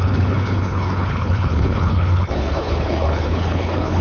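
Engines of off-road competition trial trucks running steadily under load on a dirt course. About halfway through, the sound cuts abruptly to a second truck's engine, which runs on just as steadily.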